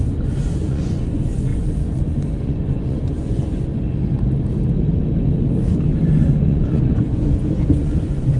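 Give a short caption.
Empty coal hopper cars of a CSX freight train rolling past with a steady rumble of wheels on rail.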